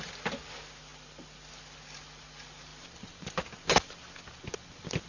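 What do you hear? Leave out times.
Cloth rag rubbing and scattered small irregular clicks and taps as the ratchet pawl and drive shaft of an ebike mid-drive motor are wiped clean of old grease that has gone sticky.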